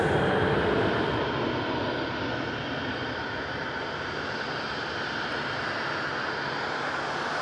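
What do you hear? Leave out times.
Gulfstream II business jet's two Rolls-Royce Spey turbofans at takeoff-climb power, a loud rushing jet noise heard from behind as the jet climbs away.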